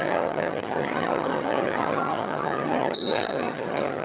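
Many voices talking at once in a crowded gymnasium, a steady babble of spectators. A little after three seconds in, a brief high steady tone cuts through, like a short whistle.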